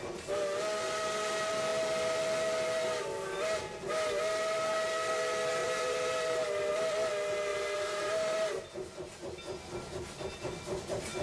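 Steam locomotive whistle sounding a chord of several notes in a long, long, short, long pattern, the signal for a road crossing. After the last long blast it stops, leaving the locomotive's exhaust chuffing steadily.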